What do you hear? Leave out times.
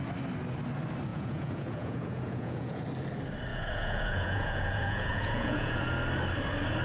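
A pack of dirt-track super saloon V8 engines running together, heard from trackside.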